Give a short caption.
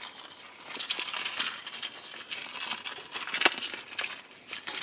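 Vinyl-and-fabric pouch being turned right side out by hand: irregular crinkling and rustling as the stiff vinyl is squeezed and folded through, with many small crackles.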